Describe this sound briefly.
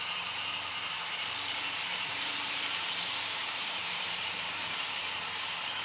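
Märklin model train running steadily over the metal track: a continuous mechanical running noise from the locomotive's motor and wheels.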